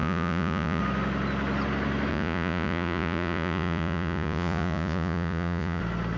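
Toyota Hilux engine running steadily, with a thin high whine over it. The engine note shifts slightly about three and a half seconds in.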